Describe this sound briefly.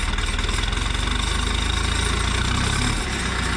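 Ursus 1014 tractor's turbocharged four-cylinder diesel engine (Martin Z 8002.12) running.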